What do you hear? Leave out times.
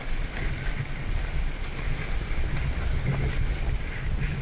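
Wind buffeting the microphone, low and rumbling, over the continuous hiss and scrape of a sit-down snow sled sliding down a snowy slope.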